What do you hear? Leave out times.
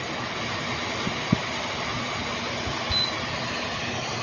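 Kanazawa portable evaporative air cooler running, its fan giving a steady hiss of moving air.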